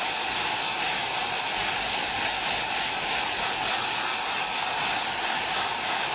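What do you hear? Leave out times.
Hand-held hair dryer blowing steadily on one setting, a loud even whoosh of air with a faint steady motor whine.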